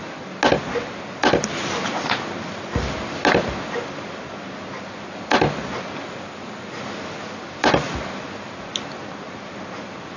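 Single sharp computer mouse clicks at irregular intervals, about nine of them, with faint room tone in between.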